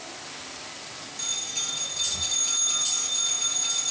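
Altar bells rung at the elevation of the host during the consecration. After a second and a half of near silence the ringing starts: a high, steady ring renewed by a fresh shake about every 0.8 s.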